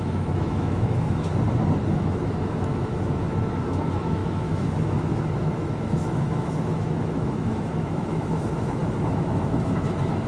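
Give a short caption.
Steady running noise heard from inside a Kintetsu 12200 series limited-express car at speed: the rumble of wheels on rail and the running gear.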